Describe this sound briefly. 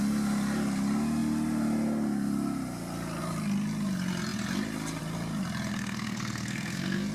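Suzuki Samurai 4x4's engine revving under load as it crawls over rough off-road ground.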